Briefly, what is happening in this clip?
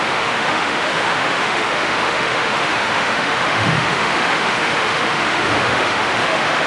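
Heavy rain falling steadily on tree foliage, a continuous even hiss.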